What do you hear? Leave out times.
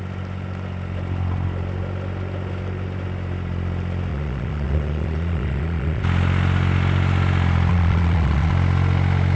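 Yanmar F215 compact tractor's diesel engine running steadily while it pulls a rotary tiller.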